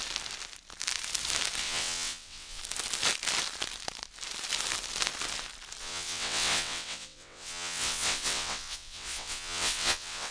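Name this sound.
microphone scratching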